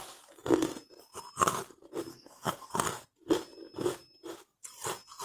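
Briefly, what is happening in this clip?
Close-miked crunching of carbonated ice being bitten and chewed.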